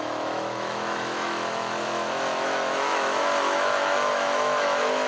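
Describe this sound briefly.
4x4 pickup truck engine at full throttle pulling a weight-transfer sled, held at high revs with its pitch climbing gradually as the truck moves down the track.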